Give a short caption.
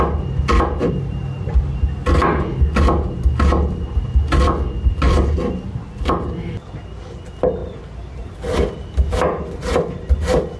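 Cleaver chopping tomato and onion on a wooden cutting board.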